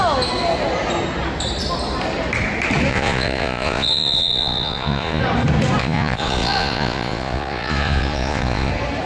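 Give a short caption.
Indoor basketball game: a ball bouncing repeatedly on the court and short high sneaker squeaks, over a constant murmur of players' and spectators' voices.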